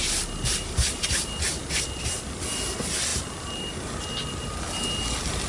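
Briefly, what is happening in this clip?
Hands rubbing a sheet of thin paper down onto an inked gelli plate.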